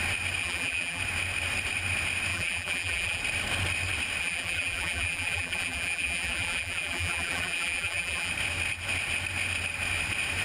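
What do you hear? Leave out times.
Steady wind and road noise of a car cruising down a highway, picked up by a GoPro camera mounted on the car's hood.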